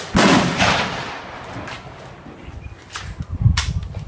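Gunshots: a sharp crack at the start, a louder shot about half a second in that echoes for about a second, and another crack near the end.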